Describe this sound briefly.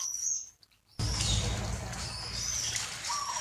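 Rustling of dry twigs and leaf litter as baby macaques clamber about, with several short high chirps or squeaks.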